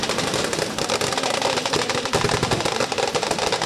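Automatic gunfire in rapid, continuous bursts, the shots coming close together without a break.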